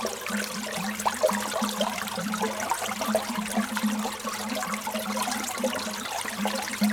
Differdange, Luxembourg - Water flowing
Into the underground ore mine, sound of water flowing in a tube.
16 April 2017